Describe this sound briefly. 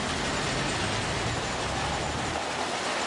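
Street traffic: cars passing and the diesel engine of a Hino Rainbow city bus running at low speed.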